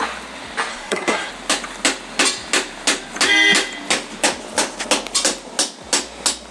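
Hammering on metal, even blows at about two and a half a second, with a short pitched sound about three and a half seconds in.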